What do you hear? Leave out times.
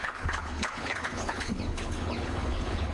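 Audience applauding: many hand claps in a steady run.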